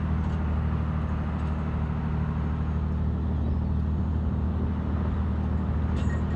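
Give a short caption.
A fishing trawler's diesel engine running steadily under way, a deep even hum, with sea water rushing past the hull.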